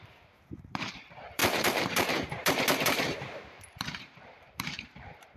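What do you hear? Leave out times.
Rapid gunfire from a competition shooter working through a stage.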